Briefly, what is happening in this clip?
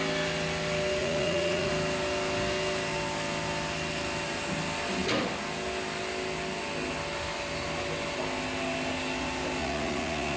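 Dust-extraction vacuum on a fibre-cement cutting tool running steadily, a drone with several hum tones that shift in pitch now and then.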